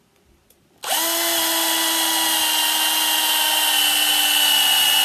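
Cordless drill starting about a second in and running with a steady whine, boring out the middle of a plastic HDPE bottle cap.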